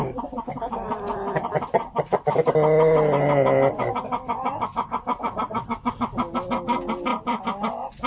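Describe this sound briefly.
Brahma chickens clucking and calling.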